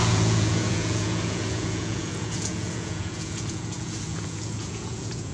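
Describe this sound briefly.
A motor engine runs steadily with a low hum.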